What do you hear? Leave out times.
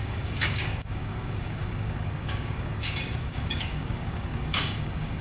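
A few sharp clinks of dishes and metal serving utensils at a buffet, over the steady low hum of a ship under way.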